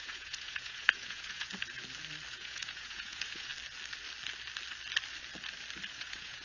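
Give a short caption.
Underwater coral-reef crackle: a steady, faint, dense crackling of snapping shrimp, with a few louder single snaps.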